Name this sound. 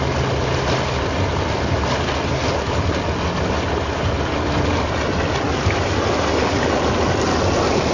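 slurry pipe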